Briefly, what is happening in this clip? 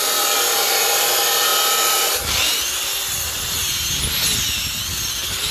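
DeWalt abrasive chop saw running and cutting through 1/8-inch steel angle iron, a steady high whine.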